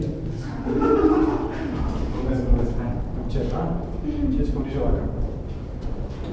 Visit to the Dambovicioara Cave, led by a 14 yr old girl.
Romania, June 2011